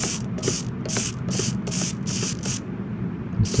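A 9-gram micro servo whirring in short bursts, about two or three a second, as its horn swings back and forth with the transmitter stick. The bursts pause briefly near the end, then start again. The servo answering the stick shows that the FlySky transmitter's link through the All-Link module to the RZ6 receiver is working.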